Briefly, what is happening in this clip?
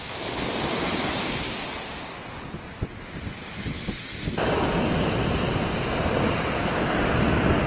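Sea waves on the shore with wind buffeting the microphone, a steady rushing noise with occasional low thumps.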